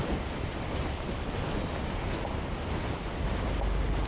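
Steady rush of the glen's river, with a few faint bird chirps, short high falling notes in pairs. A low rumble comes in near the end.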